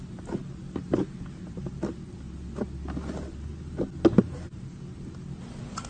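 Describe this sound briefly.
Hands kneading, folding and squeezing slime, making irregular small sticky pops and clicks that come in clusters.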